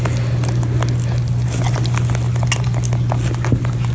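Holland Lop bunnies moving about in hay in a plastic tub: faint scattered rustles and small clicks, with one sharper knock about three and a half seconds in, over a steady low hum.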